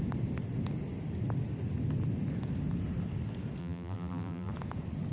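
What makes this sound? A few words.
thunderstorm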